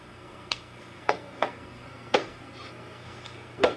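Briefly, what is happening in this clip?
About five short, sharp clicks or taps at uneven intervals over a steady low hum.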